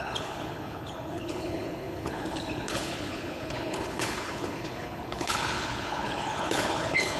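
Badminton rally in a large hall: rackets strike the shuttlecock about eight times at uneven intervals, with short squeaks from shoes on the court floor, over a steady murmur of voices.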